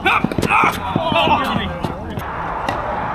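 Players' voices calling across a tennis court, with a few scattered sharp taps of tennis balls bouncing and being handled between points.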